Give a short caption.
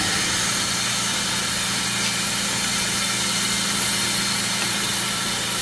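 Fadal 4020HT vertical machining center's spindle running at speed.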